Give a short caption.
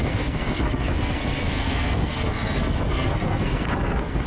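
KTM 890 Adventure's parallel-twin engine running on the move under heavy wind rush over the microphone, its pitch drifting up and down a little with the throttle.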